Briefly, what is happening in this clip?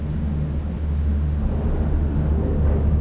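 Steady low mechanical hum of a gondola terminal's machinery running as the cabins move through the station, with faint voices in the background.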